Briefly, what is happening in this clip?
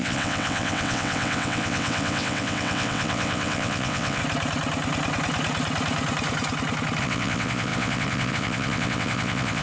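Two-wheel hand tractor's single-cylinder diesel engine running steadily under load as it pulls a moldboard plough through wet paddy soil, in fast, even firing pulses.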